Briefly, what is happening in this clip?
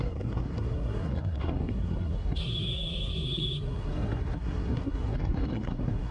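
Wind buffeting an action camera's microphone on a Yamaha R15 V4 ridden at highway speed, with the bike's single-cylinder engine running underneath.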